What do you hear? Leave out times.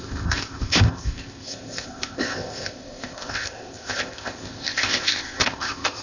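A digging tool chopping into dry, root-filled soil.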